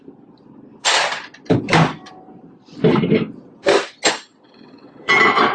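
Ceramic bowl and microwave being handled: a series of clunks and clatters as the microwave door is opened and the bowl is set down on the glass turntable, with a short faint high beep about four and a half seconds in.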